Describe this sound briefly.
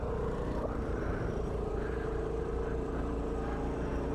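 Honda CT110 postie bike's small single-cylinder four-stroke engine, heard from the rider's seat.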